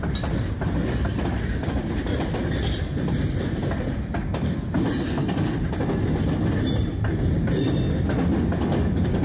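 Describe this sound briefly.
Freight train's tank cars and boxcars rolling past: a steady rumble of steel wheels on rail, with scattered clicks over the rail joints.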